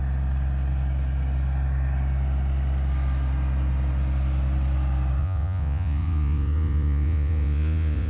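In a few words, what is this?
tractor engine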